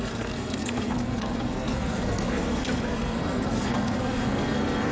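Steady engine and road hum inside a moving car's cabin, with scattered small clicks and one sharper click about three seconds in.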